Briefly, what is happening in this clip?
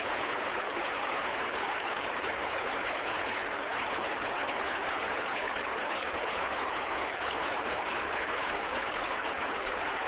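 Steady rush of a shallow, rocky trout stream running over a riffle.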